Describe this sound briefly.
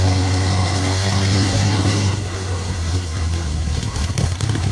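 Engine of a 1920s Henderson inline four-cylinder motorcycle running.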